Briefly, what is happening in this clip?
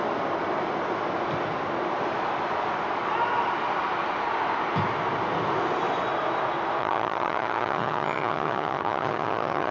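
Pitch-side sound of a football match in a near-empty stadium.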